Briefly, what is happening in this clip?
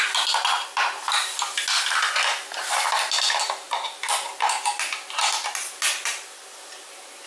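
Small hard plastic Playmobil toy pieces clicking and clattering as they are handled and set into a toy airliner's cabin, in irregular flurries of sharp clicks with short pauses between.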